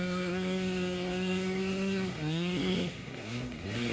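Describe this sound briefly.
Husqvarna two-stroke chainsaw cutting through a log at full throttle, its pitch held steady under load.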